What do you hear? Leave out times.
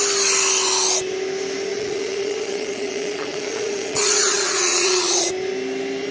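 Festool dust extractor running steadily as a stone lifter, its hose driving a suction cup.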